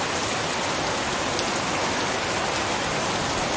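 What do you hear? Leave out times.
Torrential rain pouring down in a steady, dense hiss with no let-up.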